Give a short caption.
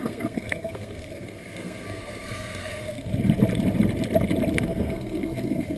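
Scuba diver's regulator breathing, heard underwater.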